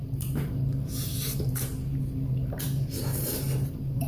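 Close-miked mouth sounds of a man eating very spicy instant noodles: a short voiced exhale at the start, then scattered brief slurps, chews and sharp breaths through the mouth from the burning heat. A steady low hum runs underneath.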